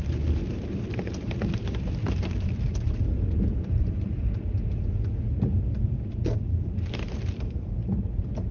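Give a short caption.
Cabin noise of a Toyota Celsior driving on a rain-soaked road: a steady low rumble of tyres and engine, with short hissing splashes now and then.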